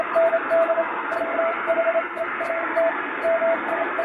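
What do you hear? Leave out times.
Hand-sent Morse code (CW) from a telegraph key: a single mid-pitched tone keyed into dots and dashes, spelling out an English plain-language radiotelegram, over a band of hiss with fading added to imitate shortwave radio reception.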